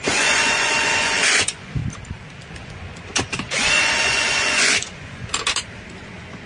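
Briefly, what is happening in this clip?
Cordless drill-driver running the bolts of a scooter's CVT cover one after another.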